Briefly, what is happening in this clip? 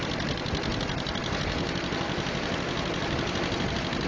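Old farm tractor's engine running steadily as it drives along a road, heard close from on board the tractor.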